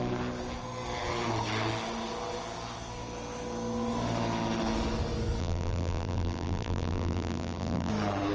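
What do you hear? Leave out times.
Electric RC helicopter (Align T-Rex 450 SE with a Scorpion motor and Edge rotor blades) in flight: the rotor whir and a high motor whine rise and fall in pitch again and again as it is flown through manoeuvres.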